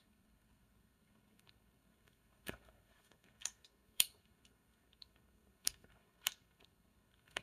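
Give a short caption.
DANIU self-adjusting automatic wire stripper clicking and snapping as its handles are squeezed to grip and strip insulation from the cable's cores. Scattered sharp clicks.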